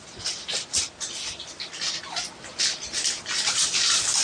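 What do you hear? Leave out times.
Cats playing on a carpet.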